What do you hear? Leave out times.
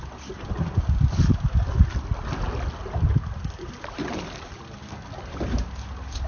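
Gusty low rumble of wind buffeting the microphone aboard a boat at sea, over a steady low hum.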